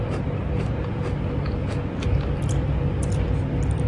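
A steady low rumble with a faint hum throughout, under scattered crisp clicks and crackles from chewing a chocolate-coated pistachio kunafa bar and handling its foil wrapper.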